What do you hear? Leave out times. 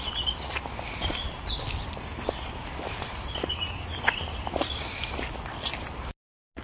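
Footsteps on a gravel path, irregular light steps, over a steady low rumble of wind on the microphone.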